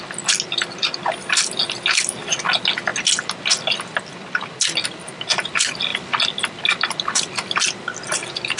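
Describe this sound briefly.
Close-miked mouth chewing of a Taco Bell breakfast Crunchwrap (egg and hash brown in a tortilla), made up of many quick, irregular wet mouth clicks and smacks.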